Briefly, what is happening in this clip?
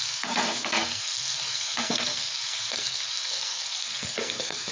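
Chopped raw vegetables tipped from a plate into an aluminium cooking pot, the pieces knocking and clattering against the metal, over a steady hiss.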